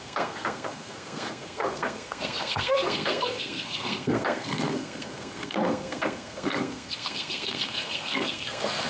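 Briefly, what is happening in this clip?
Scattered metal clinks and knocks of a wrench and pulley parts as a V-belt is worked over the PTO clutch pulley.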